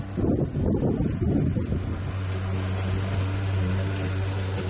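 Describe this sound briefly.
Walk-behind lawn mower engine running steadily, its pitch wavering as it works.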